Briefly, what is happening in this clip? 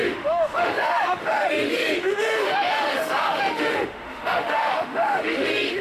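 A crowd of marchers shouting slogans together, many voices overlapping.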